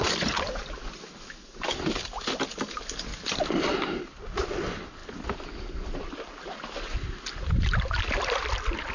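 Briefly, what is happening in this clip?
Kayak paddle strokes in calm water: the blades dip and pull with irregular splashes, and water drips and trickles off them between strokes.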